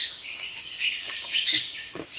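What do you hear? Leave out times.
Forest birds chirping and calling, over a faint steady high tone, with scattered small clicks and knocks.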